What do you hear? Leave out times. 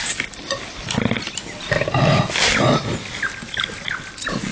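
Soft, oily yeast dough being pressed and handled by hand on an oiled tabletop: faint, irregular sticky squelches and small clicks.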